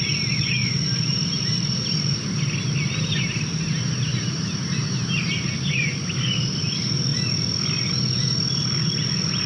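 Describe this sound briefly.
Many short, high bird chirps and calls, some rising and some falling, over a steady high-pitched whine with a faint low hum beneath.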